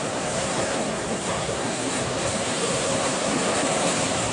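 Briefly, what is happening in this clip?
Steady rush of sea surf, waves washing on the shore without a break.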